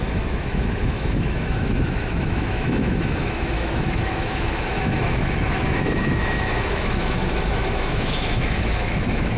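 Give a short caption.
Street traffic heard as a steady low rumble, with engines passing on the road.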